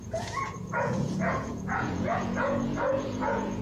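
A dog barking repeatedly in short barks, about two or three a second.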